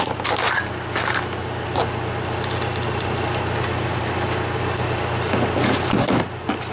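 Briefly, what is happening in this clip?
Hands rustling and clicking against paper craft materials and trims.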